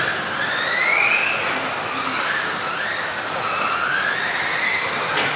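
Several electric RC off-road buggies with brushless modified-class motors racing together, their motor whines overlapping and rising and falling in pitch as the drivers accelerate and brake around the track.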